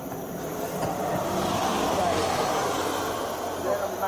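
A motor vehicle passing by, its noise swelling to a peak about two seconds in and then fading.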